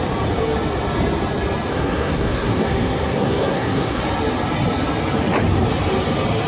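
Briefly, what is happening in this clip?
S&D 7F 2-8-0 steam locomotive 53808 hissing steadily with steam at the platform, with a few sharp knocks.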